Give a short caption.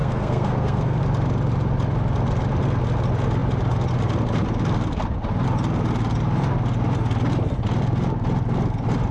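ATV engine running steadily, with scattered knocks and rattles.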